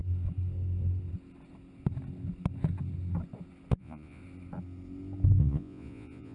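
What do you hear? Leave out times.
Small outboard motor on a speedboat running steadily at speed across the water.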